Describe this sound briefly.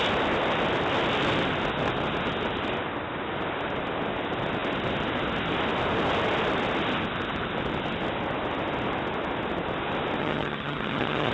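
Wind rushing over the microphone of a camera on a paraglider in flight: a loud, steady rush of air that swells and eases a little with the airflow.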